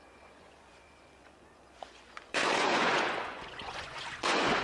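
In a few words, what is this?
shotgun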